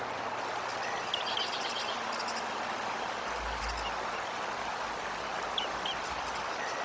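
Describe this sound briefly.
Steady outdoor rushing noise with short high bird chirps scattered through it and a few quick trilled calls.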